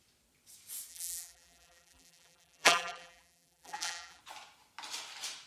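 Tools being rummaged in a hairdressing trolley. A brief rustle comes first, then a sharp knock near two and a half seconds in, the loudest sound, followed by rattling and scraping as items are moved about.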